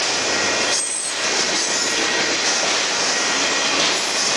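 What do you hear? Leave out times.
A railroad grade-crossing bell rings steadily over the growing rumble of approaching Union Pacific diesel locomotives.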